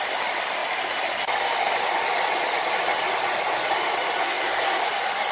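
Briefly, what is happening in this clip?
Large horizontal band sawmill ripping through a giant mahogany log: the band blade cutting the wood and the mill's motor running, a steady hum with hiss above it.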